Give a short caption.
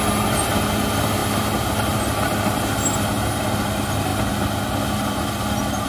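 Caterpillar D6R XL bulldozer's diesel engine running steadily as the machine pushes earth with its blade.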